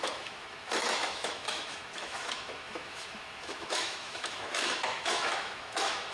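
Irregular plastic clicks and knocks from the windscreen washer filler neck being worked back into place in the engine bay, the loudest knock near the end.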